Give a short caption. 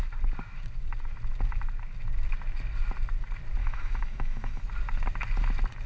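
Orange Alpine 160 mountain bike ridden fast down a dirt trail: constant wind rumble on the helmet microphone, tyres running over dirt and roots, and frequent knocks and rattles from the bike over bumps.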